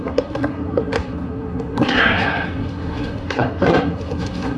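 Hands working the old, hardened valve cover gasket out of a VW VR6 valve cover: small clicks and scraping of the brittle gasket against the cover, with two sharper knocks a little past the middle.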